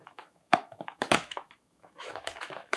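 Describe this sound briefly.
A small cardboard blind box being handled and opened: the flaps click and scrape.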